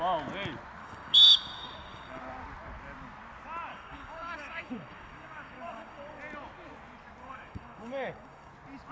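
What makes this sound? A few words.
whistle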